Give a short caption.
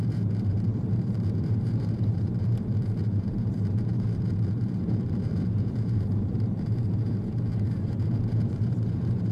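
Steady, loud cabin roar of an Airbus A330-200 climbing after takeoff: engine thrust and rushing air heard from a seat by the wing, with a deep hum underneath.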